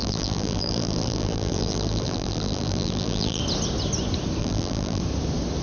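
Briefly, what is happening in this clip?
Steady outdoor background noise with a low rumble, and small birds chirping in short calls several times throughout.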